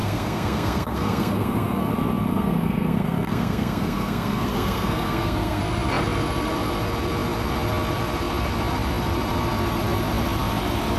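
Diesel engines of several tracked excavators running steadily under working load, a continuous low engine drone with faint steady tones over it and a brief click partway through.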